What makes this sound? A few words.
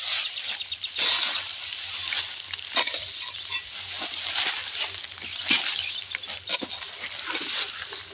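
hoe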